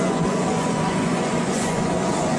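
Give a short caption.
Road vehicle's engine and road noise heard from inside the cabin while driving: a steady drone with engine tones that slowly rise and fall in pitch.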